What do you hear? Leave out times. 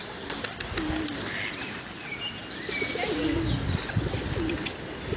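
Doves cooing over and over in low, rolling phrases, with small birds chirping now and then.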